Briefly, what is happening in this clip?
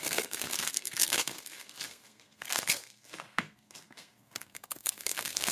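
Plastic shrink-wrap film crinkling and crackling as it is pulled off CDs and crumpled by hand. It comes in bunches.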